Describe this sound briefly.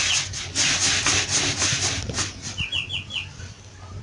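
Chick feed rustling in a galvanized tube feeder as it is topped up, in two spells of grainy hiss.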